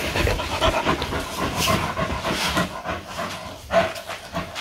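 American Staffordshire terrier panting quietly, with a couple of brief knocks, one about a second in and one near four seconds.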